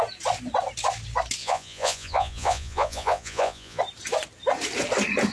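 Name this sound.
farm animal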